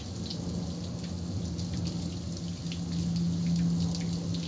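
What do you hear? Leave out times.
Water spray pattering and splashing on a gas grill's metal lid and control panel, a steady hiss with scattered drip ticks.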